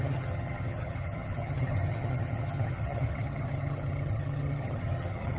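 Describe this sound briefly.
Tractor diesel engines running hard as a Swaraj 744 FE tows a Mahindra 265 DI stuck in slippery mud by a rope.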